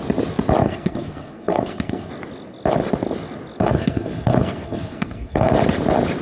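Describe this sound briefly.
Aerial fireworks going off in a rapid series.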